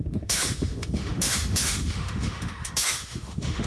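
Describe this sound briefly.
Suppressed firearms firing repeatedly, single shots and quick strings of several shots, each report ringing out briefly across the range.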